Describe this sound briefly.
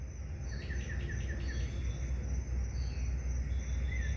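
Night insects calling: high steady trilling.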